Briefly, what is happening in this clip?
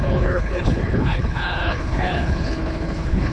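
Doosan GC25P-5 propane forklift engine idling steadily, with wind buffeting the microphone.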